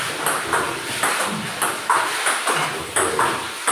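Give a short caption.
Table tennis rally.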